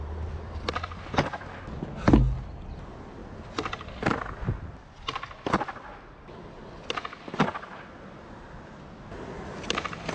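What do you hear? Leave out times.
Skateboard rolling on a hard court surface, with repeated sharp tail pops and board-and-wheel landings as flatground flip tricks are tried.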